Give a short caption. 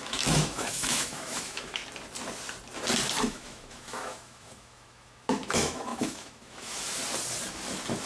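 Large corrugated cardboard shipping box being opened by hand: the flaps scrape and knock as they are pulled apart.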